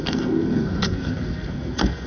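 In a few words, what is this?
trowel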